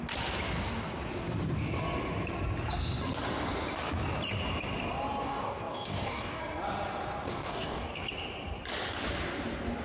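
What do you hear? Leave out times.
Badminton doubles rally in a large echoing hall: sharp racket strikes on the shuttlecock at irregular intervals and short squeaks of shoes on the court mat, with voices chatting in the background.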